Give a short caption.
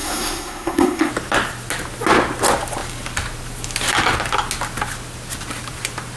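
Hands handling wax-seal crafting tools and supplies: scattered clicks, taps and short rustles of metal, plastic and paper or ribbon, some sharp, at irregular intervals. A faint steady low hum runs underneath.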